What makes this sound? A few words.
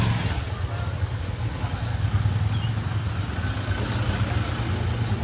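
car engine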